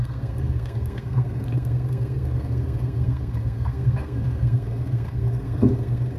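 Bambu Lab A1 Mini 3D printer running a print: a steady low fan hum with the stepper motors whirring and ticking as the toolhead and bed move in short quick strokes. There is a slightly sharper click about five and a half seconds in.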